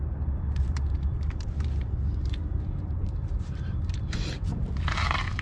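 Hands pressing and rubbing a tire sticker's clear transfer tape down onto a tire sidewall, giving scattered light crackles and a short scraping rub about four and a half seconds in, over a steady low rumble.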